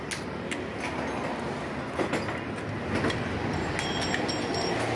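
Pneumatic impact wrench rattling as it works on motorcycle engine bolts, over a steady low hum, with several sharp metallic clinks of tools and bolts.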